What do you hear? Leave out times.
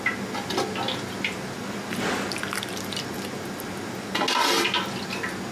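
Simmering liquid ladled over a simmered tuna collar on a plate: a few short pours and splashes, the loudest three spread over the stretch, with small drips and taps between them.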